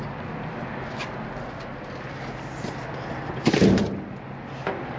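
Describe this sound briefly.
Trash being shifted around inside a steel dumpster with a grabber tool.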